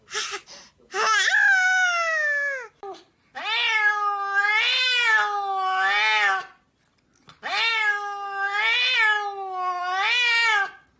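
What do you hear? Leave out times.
A cat meowing in three long, drawn-out calls. The first falls in pitch and the next two waver up and down.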